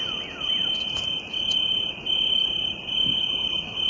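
Crickets trilling steadily at night: a faint, high-pitched, continuous chirring that swells and dips slightly.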